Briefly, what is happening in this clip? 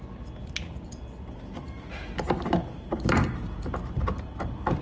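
Hands handling a hollow resin tabletop fountain and its plastic tubing and pump cord: scattered clicks, taps and knocks.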